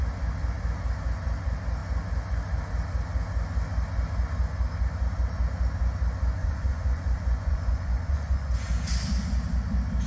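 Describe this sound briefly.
A vehicle engine running steadily.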